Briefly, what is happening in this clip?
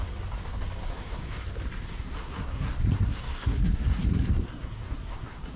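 Low rumble of wind buffeting a handheld action camera's microphone while it is carried outdoors.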